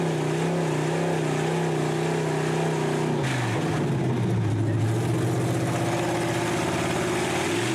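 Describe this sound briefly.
Lifted Chevy mud truck's big-block V8 revving hard as its tires churn through deep mud, the engine note sagging and climbing back up again and again as it bogs and frees itself.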